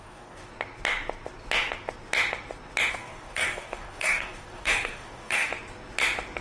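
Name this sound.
motor shaft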